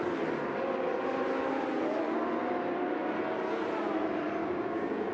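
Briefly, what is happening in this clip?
Several racing superbike engines running at full race pace, overlapping, their pitch repeatedly rising and falling as the riders accelerate, shift gears and brake past the trackside microphones.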